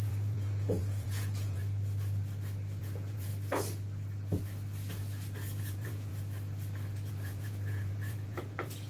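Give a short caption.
A steady low hum, with a few sharp taps and knocks from rolling icing being worked by hand and rolling pin on a countertop.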